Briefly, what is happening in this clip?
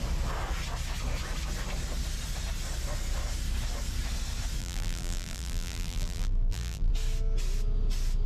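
Electric pressure cooker venting steam.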